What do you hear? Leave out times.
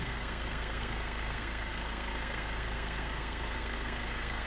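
BMW 318d's M47 2.0-litre four-cylinder common-rail diesel idling steadily, just after starting, on a test run after a water pump and thermostat replacement.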